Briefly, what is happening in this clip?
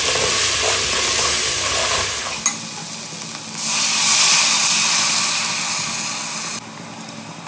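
Onions and spices sizzling in hot oil and ghee in an aluminium pot while a ladle stirs them.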